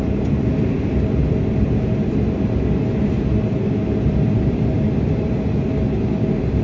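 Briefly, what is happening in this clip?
Cabin noise of a Bombardier CRJ-200 regional jet climbing after takeoff. A steady drone of its rear-mounted jet engines and the airflow, with a steady hum tone running through it.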